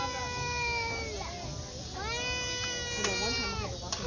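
A person's long, drawn-out shout held on one pitch, twice: one fading out after about a second and a half, another starting just after two seconds and lasting nearly two seconds. A sharp knock comes shortly before the end.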